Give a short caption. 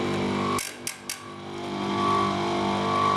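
Einhell GC CS 235 E chain sharpener's electric motor running steadily with its disc spinning, while chainsaw depth-gauge (raker) teeth are ground down one by one.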